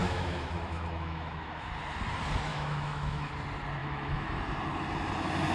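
Military convoy vehicles driving past on a road. An eight-wheeled Stryker armoured vehicle passes close by right at the start, its diesel engine and tyres at their loudest, with the engine pitch dropping as it goes by. The sound eases off, then swells again near the end as a Humvee comes past.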